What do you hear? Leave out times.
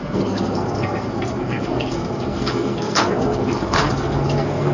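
Light, scattered clicking and scuffling of Maltese puppies wrestling on a blanket, over a steady low hum.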